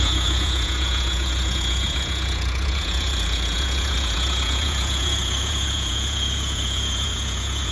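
Massey Ferguson 382 tractor's four-cylinder diesel engine running steadily as the tractor drives slowly forward, with a steady high-pitched whine over the low engine note.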